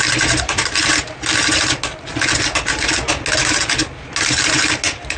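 Utensil stirring thick vegetable bhaji in a hammered stainless-steel pan, with quick irregular clicks and scrapes against the pan's metal sides.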